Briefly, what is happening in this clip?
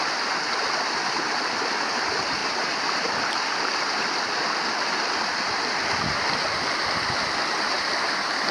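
Sewage pouring with great force from an outfall into a stream: a steady rush of churning water.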